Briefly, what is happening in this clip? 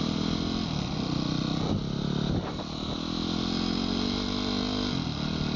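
Honda CRF250X enduro bike's single-cylinder four-stroke engine running on the move, its note rising and falling with throttle and gear changes.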